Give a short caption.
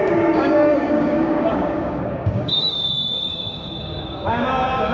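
Basketball being dribbled on a gym floor amid shouting voices echoing in the hall.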